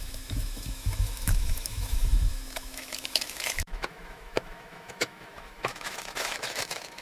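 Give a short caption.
A plastic treat bag crinkling loudly as it is handled and opened.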